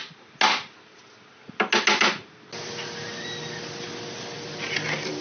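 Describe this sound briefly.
Metal clicks and clanks of steel pipe clamps being slid and tightened against pine boards.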